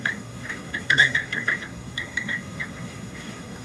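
Dry-erase marker squeaking on a whiteboard while arrows are drawn: a run of short, high squeaks, loudest about a second in.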